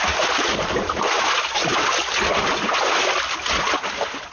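Pool water splashing and sloshing as two swimmers move about in it, with water running in from the slide outlet. The splashing eases briefly near the end.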